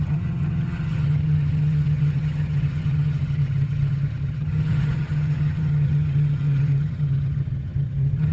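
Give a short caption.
Motorcycle engine running under way, heard close from a camera mounted on the bike, over steady wind and road noise. The engine note holds steady between several drops and rises in pitch as the throttle and gears change.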